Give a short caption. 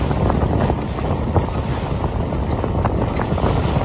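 Strong wind buffeting the microphone over choppy water, with waves splashing against a boat moving into a headwind.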